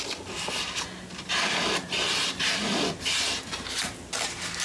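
Fingers rubbing painter's tape down onto the edge of a wooden box frame: faint rubbing strokes in several short spells, with a couple of light knocks from the frame near the end.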